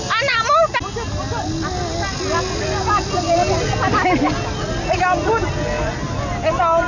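A group of people talking over one another in the open, in scattered, overlapping snatches of speech over a steady low background rumble.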